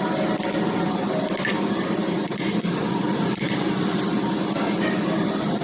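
About ten light, irregularly spaced clinks of a metal spoon against a ceramic cup as coloured milk is spooned out over rice.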